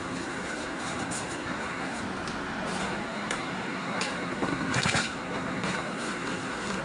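Steady low machine hum with scattered light clicks and a short, louder burst of rustling handling noise about four and a half seconds in.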